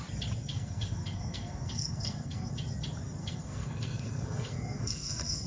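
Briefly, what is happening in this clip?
Crickets and other insects calling in a grassy field at dusk and into the night.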